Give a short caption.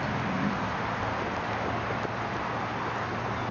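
Steady road traffic noise with a low engine hum underneath.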